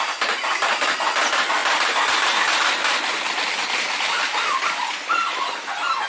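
Red Meitetsu electric train running through on the tracks, played back at four times speed. A dense, rapid clatter is loudest about one to three seconds in, and high warbling squeaks follow in the second half.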